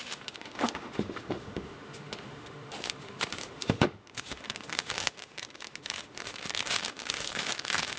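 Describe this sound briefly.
Hands handling and opening a black foil blind bag.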